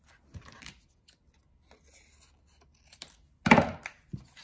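Small paper cut-outs being handled on a cutting mat: light paper rustles and ticks, then a louder sudden rustle with a knock as the pieces are moved near the end.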